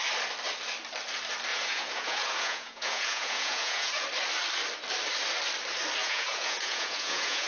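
Latex modelling balloons being twisted and worked by hand, the rubber rubbing and squeaking almost without a break, with a short lull about three seconds in.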